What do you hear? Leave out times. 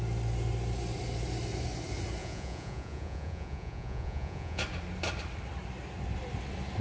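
City road traffic: a steady low rumble of vehicles.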